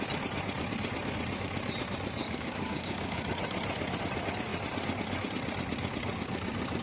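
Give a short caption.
Small engine running steadily with a fast, even pulse, driving a belt-driven sugarcane juice press whose steel rollers are crushing cane.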